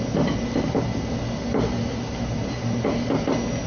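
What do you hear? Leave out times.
Soft, irregular taps and light knocks as raw, floured chicken wings are set down and shifted by hand on a ceramic plate, over a faint steady hum.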